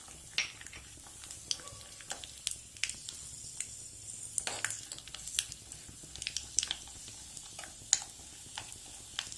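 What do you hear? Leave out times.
Cashews frying in hot ghee in a small pan: a steady sizzle with many irregular sharp crackles and pops. A spoon clicks and taps against the pan as the cashews are stirred.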